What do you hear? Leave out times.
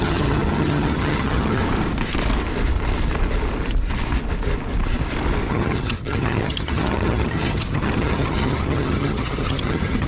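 Mountain bike tyres rolling fast over a dirt and gravel trail, a steady rumble with frequent sharp clicks and knocks from stones and bumps under the wheels and rattling from the bike.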